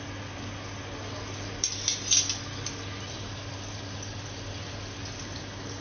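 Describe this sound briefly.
Teriyaki sauce of sake, mirin and soy sauce bubbling and sizzling at a boil in a nonstick wok, over a low steady hum.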